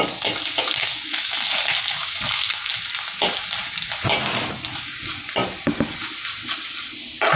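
Cumin seeds, bay leaves and dried red chillies sizzling in hot oil in a stainless steel kadai as a tempering, the cumin spluttering. A steel ladle stirs them, scraping and knocking against the pan with sharp clicks several times.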